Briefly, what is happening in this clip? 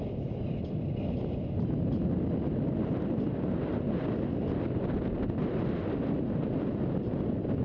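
Steady, loud wind noise buffeting a bike-mounted action camera's microphone during a fast bicycle descent.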